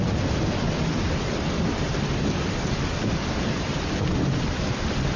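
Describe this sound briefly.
Steady heavy rainfall hissing without a break, with thunder rolling over it several times; the rolls swell and fade.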